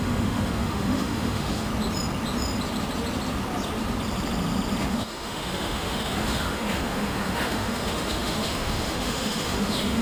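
Small birds singing in the background: repeated high chirps and short rapid trills over a steady hiss of ambient noise.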